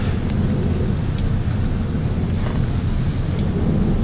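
Steady low room rumble with a few faint, light scratches and ticks of a kneaded eraser working pastel chalk on paper.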